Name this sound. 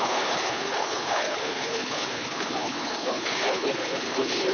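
voices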